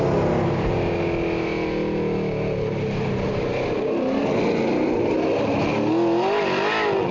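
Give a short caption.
The 1967 Shelby Mustang Group 2 race car's built-up 289 V8, with dual Holley four-barrels and big pipes, running hard on track, its note rising and falling as it accelerates and backs off through corners.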